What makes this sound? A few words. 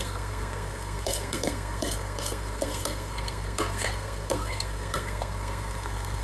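serving spoon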